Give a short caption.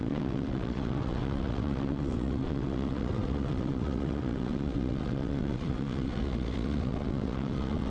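Suzuki GSX-R motorcycle engine running under way, heard with heavy wind and road noise.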